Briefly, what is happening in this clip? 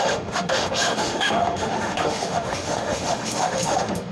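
A spatula stirs and scrapes gram flour into hot sugar syrup in a stainless steel pan.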